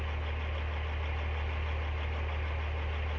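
Semi truck's diesel engine idling: a steady low rumble with an even pulse.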